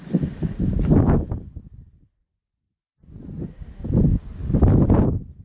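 Wind buffeting the microphone in two loud gusts, each about two seconds long, with a short dead gap between them.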